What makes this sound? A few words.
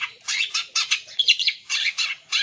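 shrike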